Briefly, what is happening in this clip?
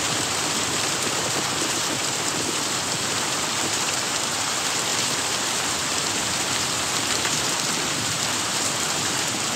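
A steady, even rain-like hiss with no distinct knocks or events standing out.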